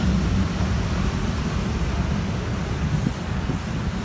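Steady rumble of a car driving, heard from inside the moving car, with no sudden events.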